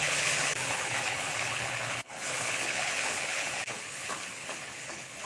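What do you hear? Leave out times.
Hot fat sizzling in a kadai in several stretches that cut off suddenly.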